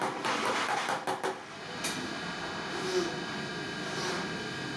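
A hammer tapping quickly on the lid of a sheet-iron milk can, about six metal strikes a second, which stop about one and a half seconds in. A steady hiss follows.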